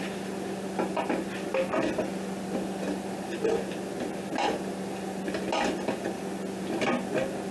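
Glass wide-mouth pint canning jars clinking against each other and against the metal inner pot of an electric pressure canner as they are set in place. The clinks are sharp, separate and irregular, the loudest about halfway through and near the end, over a faint steady hum.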